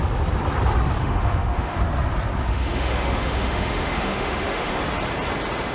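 MV-22 Osprey tiltrotor flying low overhead in helicopter mode: a steady low rumble of its rotors and turbines with a rushing noise over it. A thin high whine joins about two and a half seconds in.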